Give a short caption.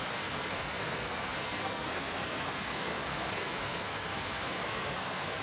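Steady rain: an even hiss of falling drops that holds level throughout, with no thunder.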